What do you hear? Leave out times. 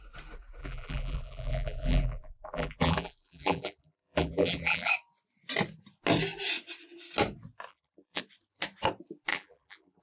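Metal spatulas working on the steel cold plate of a rolled-ice-cream station.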